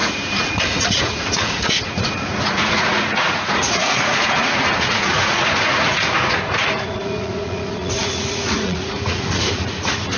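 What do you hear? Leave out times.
Automatic PET bottle blow moulding machine running: rapid clattering of its moving parts and pneumatic valves.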